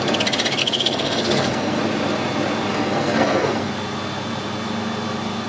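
Metal lathe turning a brass union in a collet chuck, with a rapid high-pitched buzz from the tool cutting for about a second and a half near the start. A few seconds in, the spindle winds down with a falling whine and stops, leaving a steady hum.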